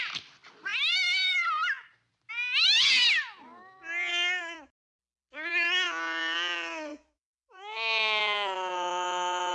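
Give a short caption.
Cats yowling and caterwauling as in a fight.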